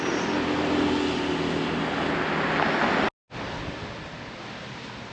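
A motor vehicle's engine and road noise passing close, building for about three seconds. The sound cuts out abruptly about three seconds in, leaving a quieter steady outdoor hiss.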